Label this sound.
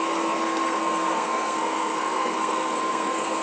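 machine hum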